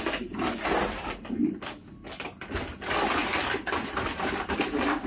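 Groceries being handled and unpacked: plastic bags and packaging rustling and crinkling, with a sharp knock of something set down about a second in.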